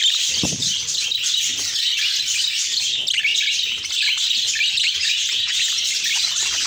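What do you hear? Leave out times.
A flock of budgerigars chattering and warbling in a continuous dense twitter of fast, high chirps.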